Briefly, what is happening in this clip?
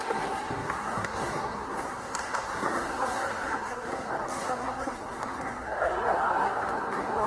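Ice hockey play on an indoor rink: a steady rush of skates on the ice, with sticks and puck knocking and thudding now and then.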